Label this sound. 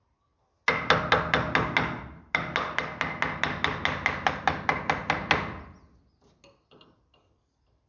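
chisel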